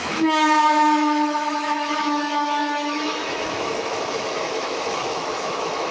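Indian Railways WAP7 electric locomotive sounding its horn: one steady note of about three seconds, starting about half a second in. The loud running noise and wheel clatter of the passing locomotive and coaches continue under it and after it.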